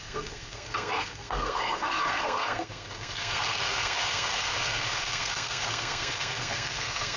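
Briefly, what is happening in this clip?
Chopped green onions sizzling in hot oil in a frying pan, stirred with a spatula.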